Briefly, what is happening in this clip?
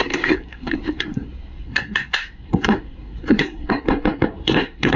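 Irregular clicks, taps and knocks of a toy cutting-food set: a wooden toy knife striking a wooden cutting board and plastic toy food pieces clicking as they are pulled apart, handled and set down.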